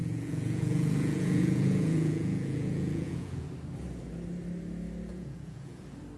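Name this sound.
engine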